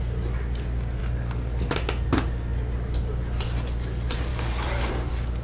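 A stack of Bowman baseball cards flipped through and slid against one another by hand. There are a few short card snaps about one and a half seconds in and a stretch of rustling after four seconds, over a steady low hum.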